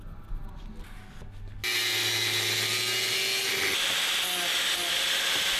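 Electric angle grinder starting about one and a half seconds in and grinding the end of a square steel tube with a sanding disc: a loud, steady grinding that throws sparks.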